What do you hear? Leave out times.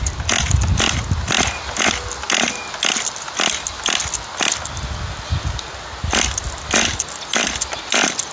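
Glow-plug nitro engine of a 1/10 RC car being cranked with its pull starter.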